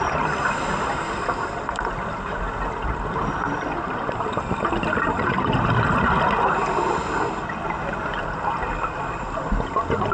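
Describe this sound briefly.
Scuba diver breathing through a regulator underwater: a short hiss of each inhalation.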